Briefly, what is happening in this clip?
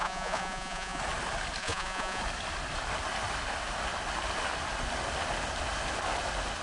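Garden fountain jets splashing steadily into their basin: an even hiss of falling water, with a faint low rumble underneath.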